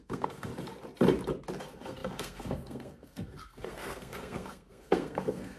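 Rustling and soft knocks of things being packed into a suitcase and the suitcase lid being handled, with a louder knock about a second in and another near the end.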